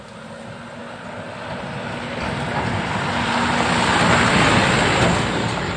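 A road vehicle passing by: a rush of engine and tyre noise that builds up, peaks about four seconds in and fades away.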